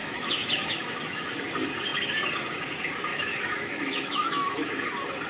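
Small birds chirping: a quick run of three high chirps about half a second in and another near four seconds, with softer twittering between, over a steady rushing background.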